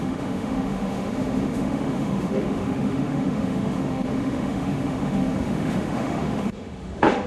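Steady low roar of commercial kitchen machinery, which cuts off suddenly near the end and is followed by a single sharp clatter, like a knock on a steel pot.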